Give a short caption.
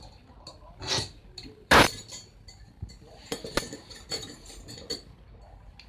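Metal hand tools clinking and knocking against each other and on a wooden floor as they are set down and picked up: a scatter of short sharp clicks.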